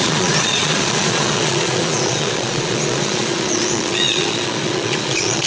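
Steady outdoor background noise with a low hum underneath, and a few short, faint high chirps scattered through it.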